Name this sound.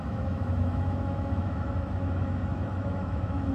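excavator engine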